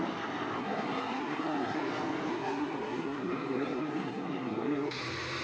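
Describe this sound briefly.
Dirt late model race cars' V8 engines running at racing speed, first heard from a distance with a wavering pitch.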